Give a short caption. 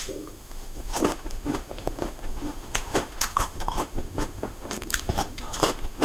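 A person chewing and biting food close to a clip-on microphone, with scattered crunches and sharp mouth clicks at an uneven pace.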